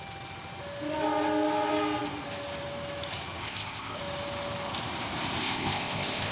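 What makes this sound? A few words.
train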